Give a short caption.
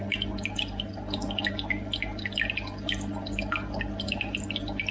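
Underwater reef ambience: dense, irregular clicking and crackling over a steady low hum.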